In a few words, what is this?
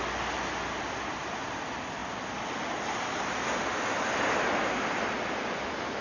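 turboprop aircraft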